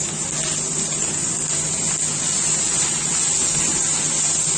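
Onion-tomato masala sizzling steadily in a kadai on the stove, with a spatula scraping and stirring through it, more often in the second half.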